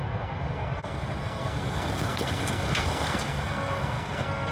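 2021 Mahindra Thar's petrol engine running steadily with a low rumble, with two short sharp clicks a little past the middle.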